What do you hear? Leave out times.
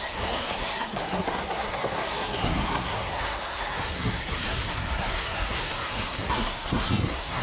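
Snow hissing and scraping under a sled sliding downhill.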